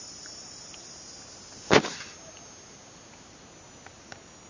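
Insects singing in a steady high-pitched drone. A single sharp knock about two seconds in, then two faint ticks a little after four seconds.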